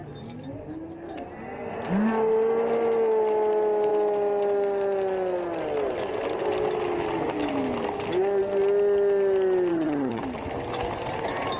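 People yelling in celebration of a goal: two long, drawn-out cries, the first starting about one and a half seconds in and held for about four seconds, the second shorter and just before the end, each dropping in pitch as it fades.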